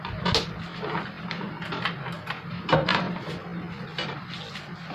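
Sharp CRT TV switched on for a test: a steady low hum with a run of short clicks, roughly one or two a second, fitting the set's relay clicking on and off as it fails to start, the continuous-blinking fault.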